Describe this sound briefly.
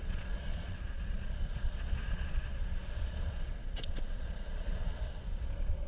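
Longboard wheels rolling on asphalt.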